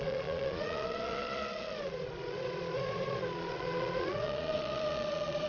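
FPV quadcopter's brushless motors whining in several close tones that rise and fall together with the throttle, dropping sharply in pitch near the end.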